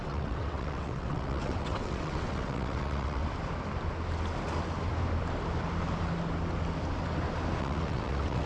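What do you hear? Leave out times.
Steady wind on the microphone and choppy moving water of a fast current, with a steady low hum underneath and a few faint clicks.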